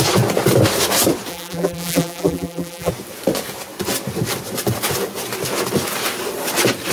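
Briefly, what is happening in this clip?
A litter of young American Bully puppies whimpering and squeaking.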